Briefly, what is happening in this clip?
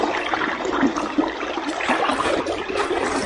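Fast river water rushing and gurgling, with small, frequent splashes of water around a wading angler's legs.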